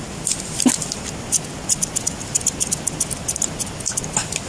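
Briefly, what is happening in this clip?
Grooming scissors snipping through a dog's thick fur: quiet, irregular snips.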